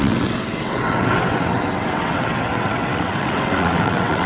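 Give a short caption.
Tracked stump grinder running steadily, its cutting wheel grinding into a tree stump.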